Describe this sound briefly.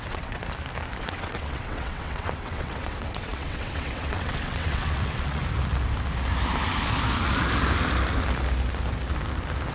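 Wind buffeting the microphone with a steady low rumble, over light rain.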